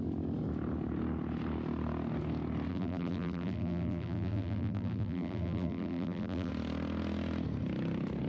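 Rally motorcycle engines running hard as two off-road bikes ride past on a dirt desert track, with a steady buzz that shifts a little in pitch as they go by.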